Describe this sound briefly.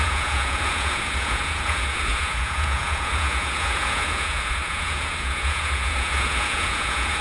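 Steady rush of wind buffeting a helmet-mounted camera's microphone at downhill speed, with a heavy low rumble.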